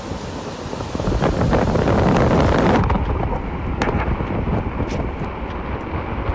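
Wind buffeting the microphone over surf washing across rocks. About three seconds in the sound turns duller, with the sea still washing and breaking.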